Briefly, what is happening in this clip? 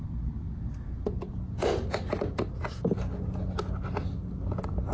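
Ratchet wrench clicking as bolts are fastened on a metal fender eliminator bracket, with scattered knocks and clinks of the bracket and hardware being handled.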